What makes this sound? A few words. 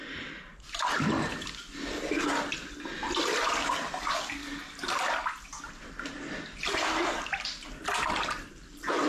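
water splashing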